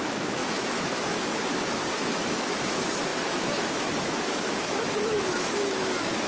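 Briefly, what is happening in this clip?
River water rushing over stones in a steady, even roar.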